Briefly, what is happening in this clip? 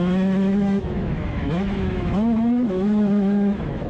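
KTM 125 SX single-cylinder two-stroke motocross engine revving hard through the gears. Its pitch climbs, holds high and drops again in repeated surges.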